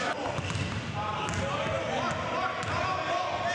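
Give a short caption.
Basketball game in a large gym: a ball bouncing on the hardwood floor, sneakers squeaking in short high chirps, and players' voices calling out indistinctly.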